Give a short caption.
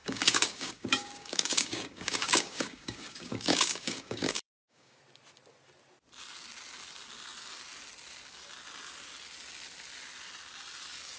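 Hands squeezing and pressing thick slime, making a fast, uneven run of crackling pops and clicks as air pockets burst.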